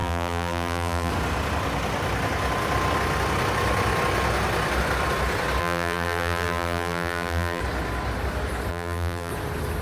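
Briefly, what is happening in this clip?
Large diesel dump trucks driving slowly past one after another, their engines rumbling.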